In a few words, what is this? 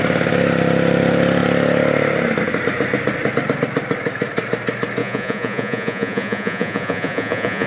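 scooter engine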